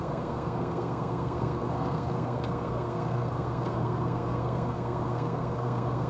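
Steady low mechanical hum with a faint constant whine above it, like a motor running.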